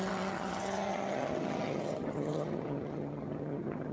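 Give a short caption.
Rally car engine driven hard through a course, the revs rising, holding and dropping several times as it changes gear and brakes for bends, over steady tyre and road noise.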